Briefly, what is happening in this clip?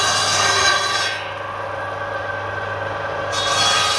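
Circular saw blade on a table saw cutting into a length of wood held by hand, shaving it to a taper.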